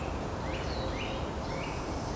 morning winter ambience in the sucholewski forest. lots of bird activity. one particular bird making its rattling call in more or less regular intervals. gentle hight pass filter applied to remove overwhelming boomy noise of the heavy traffic around the forest (sony d50)
Poznań, Poland